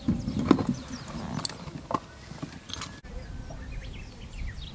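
Scattered sharp clicks and taps of fishing tackle being handled in a small boat. About three seconds in, after a break, faint short bird chirps sound over a low rumble of wind.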